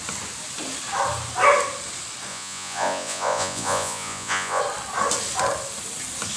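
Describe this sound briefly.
Slotted metal spatula scraping and tapping against a wok as a minced fish-and-vegetable filling is stir-fried, over a light sizzle. Brief pitched sounds come and go in the background.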